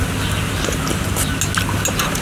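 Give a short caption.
Close eating sounds: metal spoons clicking against ceramic soup bowls, with chewing, over a steady low hum.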